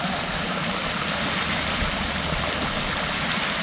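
Steady rushing of running water, over a low uneven rumble.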